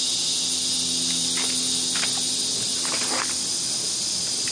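A few short, faint crinkles and taps of plastic bait packs being handled in a cardboard box, over a steady high hiss and a faint low hum.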